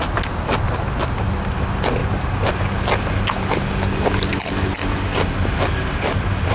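A person eating close to the microphone: chewing and biting through a meal of blood cockles, shrimp and raw vegetables, with scattered sharp clicks and scrapes. The two loudest clicks come about four and a half seconds in.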